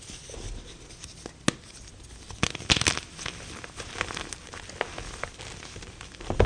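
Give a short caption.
Fresh blocks of BSN and MagKing gym chalk squeezed and crushed by hand in a bowl of chalk powder.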